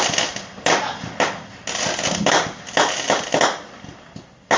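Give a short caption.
Aerial fireworks bursting.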